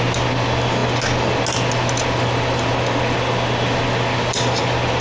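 Scattered light clicks and taps of small metal hardware being handled and fitted by hand on a 3D printer's motor bracket, the sharpest about two-thirds of the way through, over a steady low hum.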